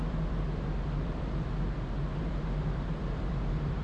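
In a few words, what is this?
wind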